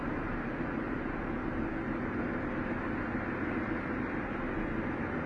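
Steady running noise of a Moscow Metro train in motion, heard from inside the carriage.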